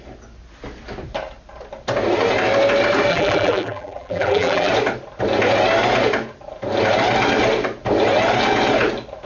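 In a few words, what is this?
sewing machine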